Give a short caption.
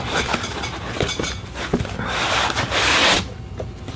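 Cardboard packaging being handled as an inner box is drawn out of a CPU cooler's retail box.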